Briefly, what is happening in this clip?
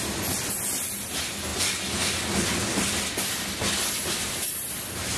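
A freight train of covered hopper cars rolling past at close range, making a steady noise of steel wheels on rail.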